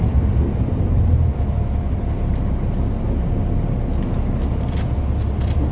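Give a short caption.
Caterpillar C13 diesel engine of a NABI 416.15 transit bus, heard on board from the rear seats, running steadily under way with a deep rumble and a few light rattling clicks.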